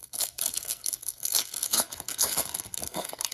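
Shiny foil trading-card pack being torn open by hand: irregular crinkling and tearing of the wrapper.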